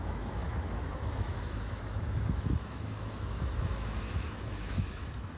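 Street traffic rumble, a steady low noise with a few short low thumps through it.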